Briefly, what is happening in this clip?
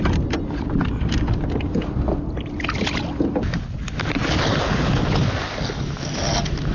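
Wind on the microphone and water noise around a small boat.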